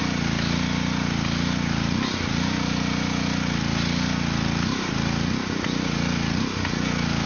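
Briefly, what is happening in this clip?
Pressure washer running steadily while foam is sprayed onto a muddy side-by-side.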